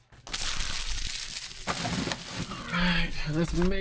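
Foil trading-card pack wrappers crinkling as they are handled. A voice starts about three seconds in.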